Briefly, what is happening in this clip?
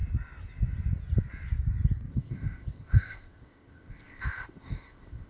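Crows cawing over and over, call after call, over a low, gusty rumble of wind on the microphone.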